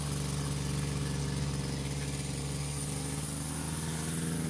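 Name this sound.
chainsaw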